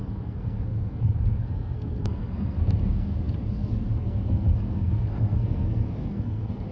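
Steady low rumble of a car's engine and tyre noise heard from inside the cabin while driving on a wet highway.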